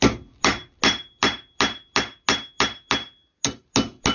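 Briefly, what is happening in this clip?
Blacksmith's hand hammer striking a torch-heated iron strip on an anvil, folding it over on itself for a trigger guard tail.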